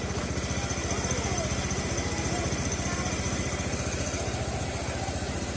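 Honda Beat scooter's small single-cylinder four-stroke engine idling steadily, with an even low pulse. It is left running during welding so that the battery fuse need not be pulled.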